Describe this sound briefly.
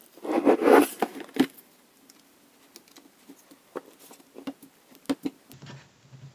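A plastic pry tool scraping and levering along the seam of a Lenovo IdeaPad 1i's plastic bottom cover to unclip it.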